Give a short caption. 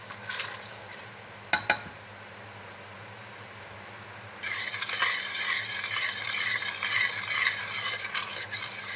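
Honey being stirred in a stainless steel pot.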